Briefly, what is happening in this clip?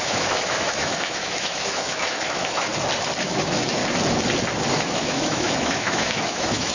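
Heavy rain pouring in a storm, a dense steady hiss.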